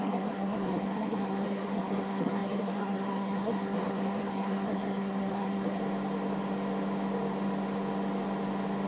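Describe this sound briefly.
Cooling fan of a hobby battery charger running steadily with a constant hum while the charger works at about 5 A.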